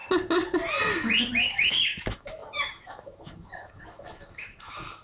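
Kittens mewing, a few short calls that rise and fall in pitch during the first two seconds, then faint irregular clicks and crunches as they eat dry cat food from a plate.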